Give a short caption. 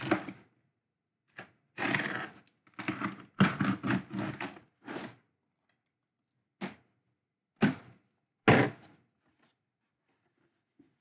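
A corrugated cardboard shipping case being opened by hand and the jersey boxes inside pulled out and stacked: an irregular run of cardboard scrapes, rustles and thuds with short silent gaps between.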